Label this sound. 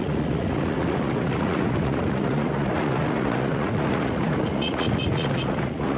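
wind noise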